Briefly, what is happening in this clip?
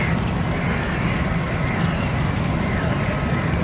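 Airbus A319 jet engines at low taxi power, a steady low rumble, with faint bird calls over it.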